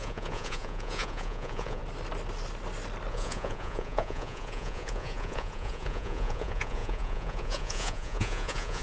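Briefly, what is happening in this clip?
Eating sounds close to the microphone: chewing, with a plastic fork scraping and tapping in a styrofoam takeout container and the container creaking as it is handled, in scattered clicks and crackles. Behind them runs a steady patter of rain on the car.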